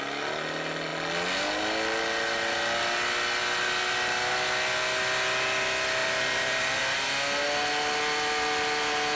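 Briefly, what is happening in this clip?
Portable fire pump engine revving up and down unevenly.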